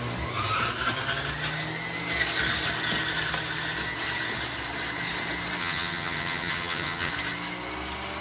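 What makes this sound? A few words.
juicer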